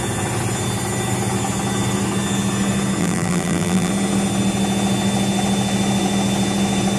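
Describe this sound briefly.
Luxor WM 1042 front-loading washing machine running its spin with an unbalanced load.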